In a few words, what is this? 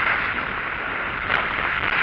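waves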